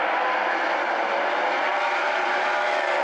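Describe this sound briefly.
Several 360 sprint cars' V8 engines racing on a dirt oval. Their pitch keeps rising and falling as they pass, accelerate and lift, with overlapping engines and no break.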